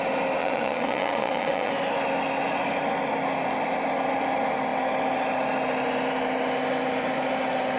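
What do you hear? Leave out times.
Electric hydraulic pump of a radio-controlled Liebherr 970 excavator model whining steadily as the boom and log grapple work, its pitch sliding up and down several times as the load changes.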